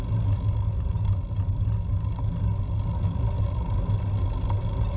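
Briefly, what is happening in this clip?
Steady low rumble of wind and road noise on a bike-mounted GoPro action camera's microphone while riding, with a faint steady hum over it.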